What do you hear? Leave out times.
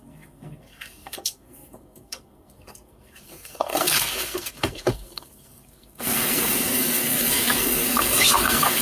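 Kitchen handling sounds: faint taps of a wooden spoon in seasoning brine in a bowl.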